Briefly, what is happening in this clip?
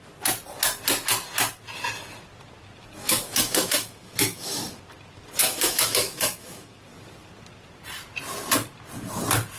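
Small magnetic balls clicking and snapping together as slabs and rows of them are set in place: sharp separate clicks and quick clusters of clicks.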